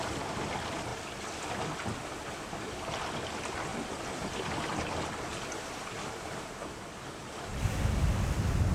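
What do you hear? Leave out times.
Sea water rushing and splashing along a sailing catamaran's hulls as it sails at speed.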